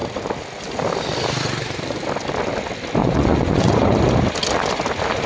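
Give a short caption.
Small motorcycle engine running steadily on the move.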